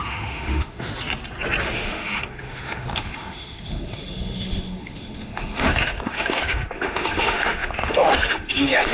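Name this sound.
trolling motor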